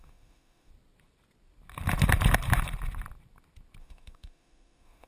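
A loud rattling, rustling burst lasting about a second and a half from a GoPro strapped to a Doberman's back, jolted by the dog's own movement; the wet dog shaking off water or splashing through the shallows would both fit.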